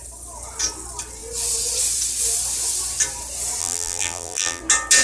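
Butter sizzling as it melts in a cast-iron skillet while being rubbed around the pan on a fork. The fork clicks sharply against the iron several times near the end.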